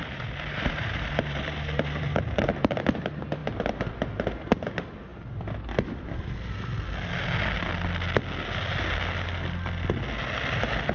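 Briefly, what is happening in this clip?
Aerial fireworks display: shells bursting with many irregular bangs and crackles, coming thick and fast over a steady low rumble.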